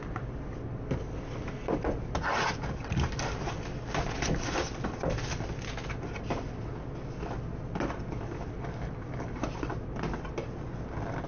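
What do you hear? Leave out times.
Plastic shrink-wrap on a cardboard box of trading cards crinkling and tearing as the box is handled and unwrapped.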